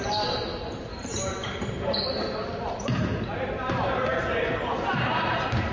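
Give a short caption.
Live basketball in a gym: a basketball bouncing on the hardwood court, short high sneaker squeaks, and players' and spectators' voices echoing in the hall.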